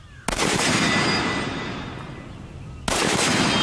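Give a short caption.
Walther G41(W) semi-automatic rifle firing 7.92×57mm Mauser rounds.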